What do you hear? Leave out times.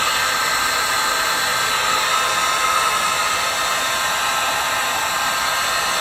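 Electric heat gun running steadily, blowing hot air to shrink a shrink-wrap grip sizer down onto a racquetball racquet handle.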